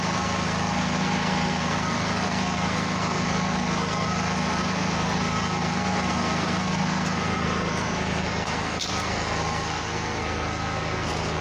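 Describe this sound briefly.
A small engine or motor running steadily with a constant low hum, with a few faint clicks.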